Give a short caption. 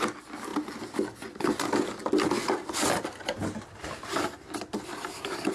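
Cardboard microphone box being torn open by hand, and its paper and plastic packing pulled out.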